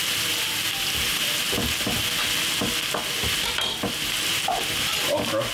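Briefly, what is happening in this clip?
Sliced vegetables sizzling steadily as they stir-fry in a non-stick wok.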